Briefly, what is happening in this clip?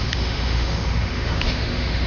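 Wind buffeting the microphone: a steady low rumble, with three faint sharp ticks spread through it.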